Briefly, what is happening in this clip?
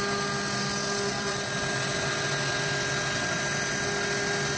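Avid CNC router's spindle running while its small end mill cuts into a wooden board: a steady whine over a continuous cutting noise.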